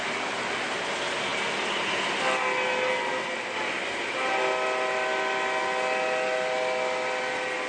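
A model passenger train running on the layout's track with a steady rolling rumble. A multi-note train horn chord comes in about two and a half seconds in and sounds held and fuller from about four and a half seconds on.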